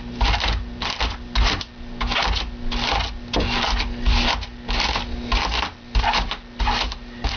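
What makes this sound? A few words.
foam carving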